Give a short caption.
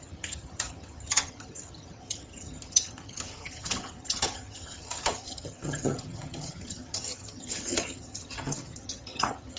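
Chopsticks clicking and tapping against a ceramic rice bowl and tableware while a child eats: scattered light clicks at irregular intervals.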